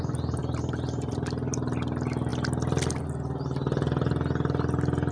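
Light splashing and dripping of shallow water as a hand works in it, with small clicks, over a steady low hum like a running motor.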